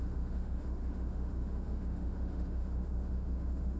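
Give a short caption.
Vehicle running steadily on the move, with a deep continuous engine and road rumble.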